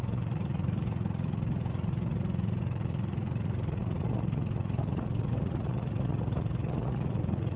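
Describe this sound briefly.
Outrigger boat's engine running steadily under way as a low, even drone, with water rushing and splashing against the bamboo outrigger float.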